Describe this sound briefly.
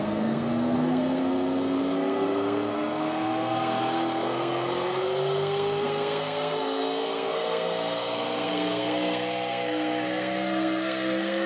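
Modified small-block V8 of a 4x4 pulling truck at full throttle dragging the pulling sled.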